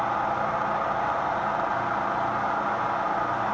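Lagun knee mill running steadily, its end mill held in a Cat 40 tool holder and cutting a metal block clamped in the vise. This is a test cut to check that the Cat 40 tooling works in the mill.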